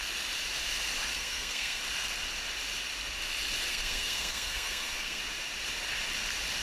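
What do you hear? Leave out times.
Whitewater rapids rushing and churning around a whitewater kayak, heard from the paddler's GoPro, with louder surges as the boat crashes through waves.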